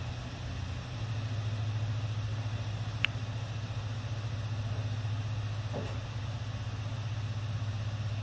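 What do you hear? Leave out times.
Steady low hum of a quiet room.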